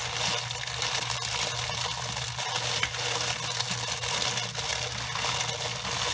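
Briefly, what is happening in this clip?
Shower water spraying steadily onto long wet hair, a continuous even hiss.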